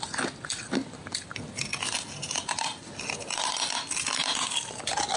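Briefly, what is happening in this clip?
A person biting and chewing hard ice from an ice stick.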